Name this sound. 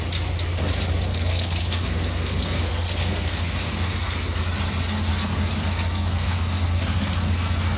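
tractor engine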